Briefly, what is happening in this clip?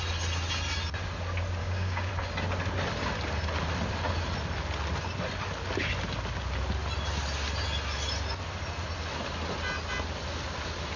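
Heavy dump truck diesel engines running in a deep, steady rumble as the trucks tip loads of rock and soil. A few short, sharp sounds stand out now and then.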